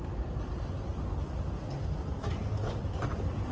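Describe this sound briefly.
Steady low rumble and hum of a busy airport terminal corridor, with faint voices.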